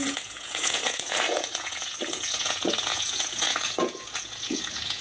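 Snails and curry leaves sizzling in hot oil in a metal pan over a wood fire, with a ladle stirring, scraping and knocking against the pan.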